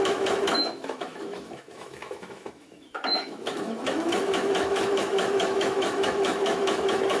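Electric sewing machine stitching a straight seam, its motor hum under a rapid, even clatter of stitches. It stops about half a second in, stays quiet for about two seconds, then starts again and runs on. A short high beep sounds as it stops and again as it restarts.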